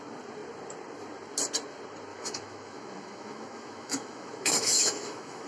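Metal spatula scraping chopped pineapple off a steel plate into a steel bowl: a few light clinks and scrapes, with a louder scrape about four and a half seconds in.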